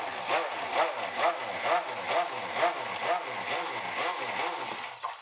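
Immersion stick blender running in a stainless steel pot of cold-process soap batter. Its motor pitch dips and rises about twice a second, and it cuts off near the end. The blending thickens batter that is too thin to pour.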